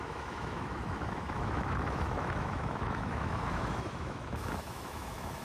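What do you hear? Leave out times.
Heavy diesel tractor-trailer with a dump trailer rolling slowly forward, its engine running in a low rumble, with wind buffeting the microphone.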